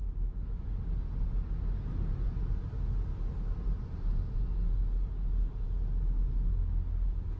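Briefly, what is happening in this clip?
Steady low road and engine rumble inside a moving Subaru car's cabin, driving on a rain-wet road.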